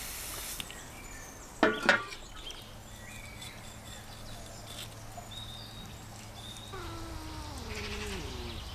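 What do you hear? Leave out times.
Cats meowing.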